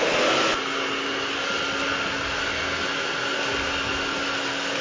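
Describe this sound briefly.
Miele Triflex HX1 cordless stick vacuum running on its highest suction setting, a steady motor hum and airflow hiss as the powerhead picks up ground coffee from a bare floor.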